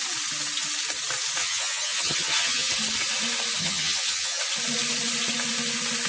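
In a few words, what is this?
frying fish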